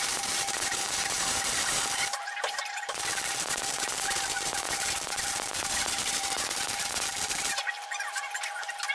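MIG welder arc crackling and spitting as steel box-section tube is welded, in two runs: one of under three seconds, then after a short break a longer one of about four and a half seconds.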